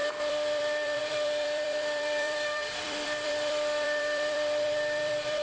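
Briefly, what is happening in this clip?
CNC router spindle carving a wooden panel: a steady, loud whine over a hiss of cutting noise.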